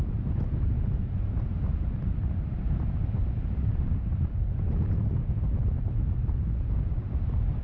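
Heavy wind buffeting on the microphone of a 360 camera mounted outside a car driving through a road tunnel, over a steady low rush of tyre and road noise.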